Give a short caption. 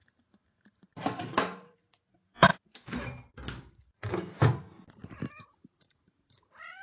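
A cat meowing in several short gliding calls. Between and under the calls are bursts of clattering and a few sharp clicks.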